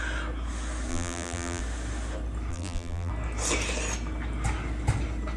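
A man blowing softly on a spoonful of hot soup to cool it, then faint breaths and mouth sounds as he takes the bite, with a couple of small clicks about four and a half seconds in.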